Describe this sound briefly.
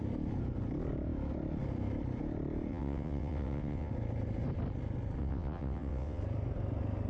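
Yamaha YZ450F dirt bike's single-cylinder four-stroke engine running under way, its pitch rising and falling again and again as the throttle is opened and closed.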